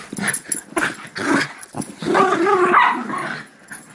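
American Eskimo dogs growling and yipping in rough play: a run of short sounds, the longest and loudest about two and a half to three seconds in.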